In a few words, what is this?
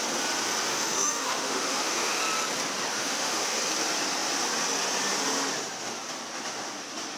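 road traffic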